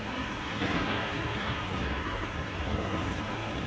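Airbus A321neo's Pratt & Whitney PW1100G geared turbofan engines idling on the apron: a steady, even noise with two thin, steady whining tones, swelling briefly about a second in.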